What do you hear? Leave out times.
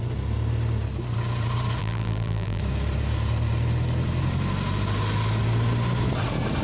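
1998 Subaru Forester's 2.0-litre boxer (flat-four) engine running at a steady low note under light load, mixed with tyre and road noise from the slow drive over grass and gravel.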